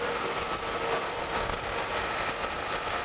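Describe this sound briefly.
Hitachi crawler excavator's diesel engine running under load as it digs, with a steady hydraulic whine that bends in pitch now and then and a low rumble.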